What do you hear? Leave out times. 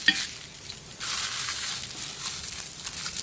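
Knife and fork clinking and scraping against a ceramic plate in many sharp, scattered strokes, with the rustle and crinkle of a plastic bag being cut and eaten.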